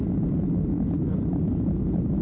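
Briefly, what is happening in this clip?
Jet airliner's engines at takeoff thrust, heard inside the cabin as a steady loud low rumble through the takeoff roll and lift-off.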